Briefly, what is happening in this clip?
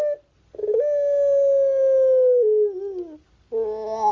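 Puter pelung, a domestic ringneck dove (Streptopelia risoria), singing its long call.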